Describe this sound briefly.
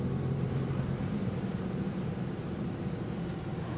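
Engine and road noise of a moving vehicle heard from inside the cabin. The low engine hum steps up and down in pitch a few times as the speed changes.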